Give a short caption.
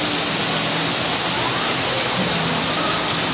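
Water pouring and splashing steadily in a stone fountain channel: an even, unbroken rushing hiss.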